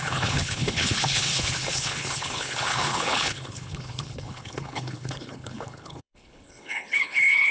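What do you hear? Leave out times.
A native pig grunts low at the muddy wallow.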